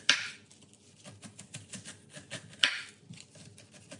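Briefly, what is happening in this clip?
Chef's knife cutting the rind off a whole pineapple on a wooden cutting board.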